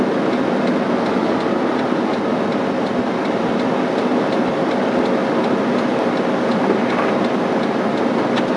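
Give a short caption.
Steady road and engine noise heard inside a moving car's cabin.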